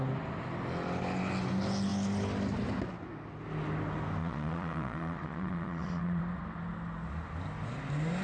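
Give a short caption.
Modified cars' engines revving and accelerating as they pull away, with tyre noise.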